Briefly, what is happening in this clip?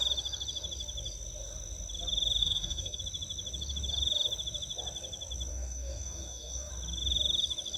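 Night insect chorus of crickets and belalang kerek. A steady high trill runs throughout.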